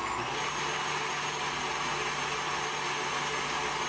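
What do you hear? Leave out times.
KitchenAid tilt-head stand mixer running steadily while beating pudding.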